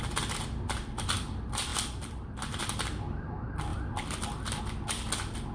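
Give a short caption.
Rapid plastic clicking and clacking of a Valk 3x3 speedcube's layers being turned fast during a speedsolve, in irregular runs of quick turns.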